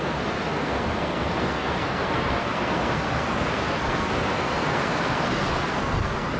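Steady rush of a mountain creek's flowing water, an even hiss without pitch, with a soft thump about six seconds in.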